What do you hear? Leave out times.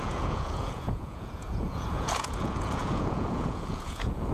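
Wind buffeting the action camera's microphone as a mountain bike descends a dirt trail, under tyre roar on hard-packed dirt and the bike rattling in frequent sharp knocks over bumps and landings.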